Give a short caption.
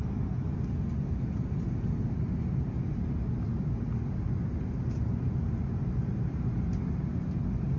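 Steady cabin noise inside an Airbus A330-300 airliner on its descent to land: a low rumble of jet engines and airflow, unchanging throughout.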